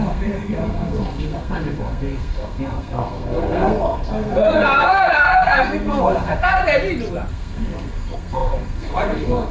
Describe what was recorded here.
Riverside Park, A group of people to chat, Hot weather, Traffic Sound